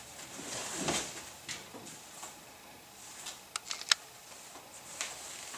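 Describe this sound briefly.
Clothes hangers clicking on a wardrobe rail and a leather boot rustling as it is lifted off its hanger and handled: a few scattered sharp clicks.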